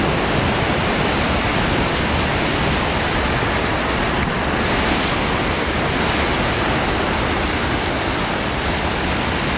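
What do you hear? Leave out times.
Ocean surf breaking and washing up a sandy beach: a steady, even noise with no separate events.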